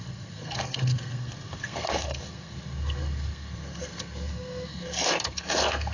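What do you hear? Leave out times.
Small electric motor and gears of a scale RC crawler whirring steadily as it climbs a dirt bank.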